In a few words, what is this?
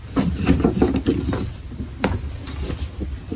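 cardboard box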